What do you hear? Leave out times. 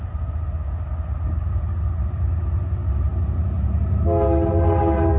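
Union Pacific freight train with its GE C45ACCTE lead locomotive approaching at speed, the low diesel rumble growing steadily louder.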